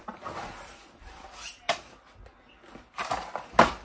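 Rummaging through a school backpack: rustling and handling noises with a few sharp knocks and clicks as things are moved about, the clearest about two seconds in and just before the end.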